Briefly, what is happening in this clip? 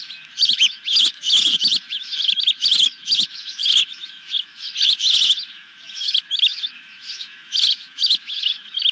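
Juvenile ospreys calling: runs of rapid, high, sharp chirps that come in bursts with brief lulls.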